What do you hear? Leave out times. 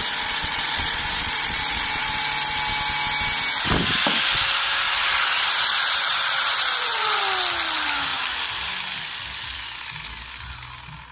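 Electric angle grinder, repaired for weak power by fitting a capacitor, switched on and spinning up to a steady running tone. It is touched briefly against a steel bar a few times.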